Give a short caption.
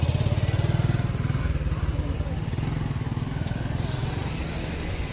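Busy market street ambience of road traffic and people's voices.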